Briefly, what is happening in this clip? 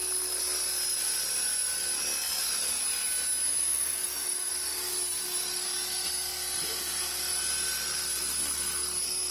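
Radio-controlled model helicopter's motor and rotor running steadily as it hovers and climbs, a continuous high whine over a hiss.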